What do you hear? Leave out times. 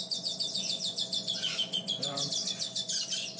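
Hornbill hatchlings calling.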